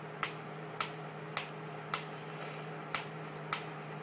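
Wooden pyramid-style mechanical metronome ticking at a steady tempo, a sharp tick a little under twice a second.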